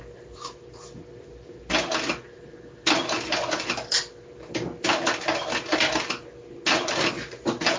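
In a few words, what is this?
sewing machine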